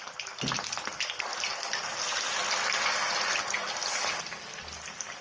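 Hot oil sizzling and crackling in a pan, a hiss with many small pops that grows louder through the middle and dies down near the end.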